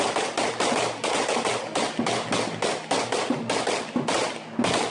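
A string of firecrackers going off: a quick, unbroken run of sharp cracks, about six a second, each with a short echo.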